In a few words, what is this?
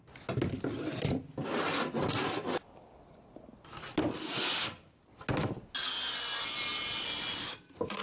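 circular saw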